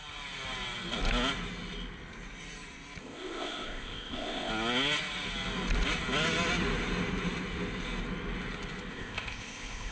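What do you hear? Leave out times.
KTM 125 SX two-stroke single-cylinder motocross engine ridden hard, its pitch climbing and dropping over and over through the throttle and gear changes.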